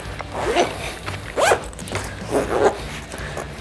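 Zipper on a fabric waist pack being drawn in short pulls, about four, as the zipper pulls are moved to the side the pack will be torn open from.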